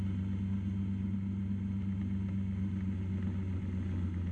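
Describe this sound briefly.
Motor vehicle engine running as it drives along a town street, with a low rumble of road and wind noise.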